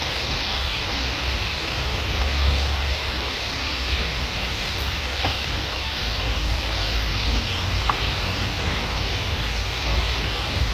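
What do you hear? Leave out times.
Hot oil sizzling steadily in a deep fryer as large breaded chicken cutlets fry, over a steady low rumble, with a few light clicks of metal tongs.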